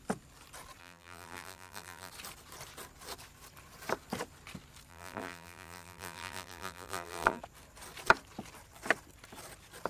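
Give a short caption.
Cleavers cutting into whole pineapples and knocking on wooden chopping boards: irregular sharp knocks, several much louder than the rest.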